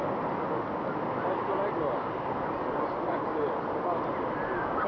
Epping Forest, Wanstead Flats, London, UK - Geese/Ducks at Wanstead Flats
Sun is setting, families etc enjoying the evening; geese (100s of them) and ducks swimming, some swans. Lots of flies/water insects in and around the waters edge. Getting some funny looks, a few questions asked..
Thanks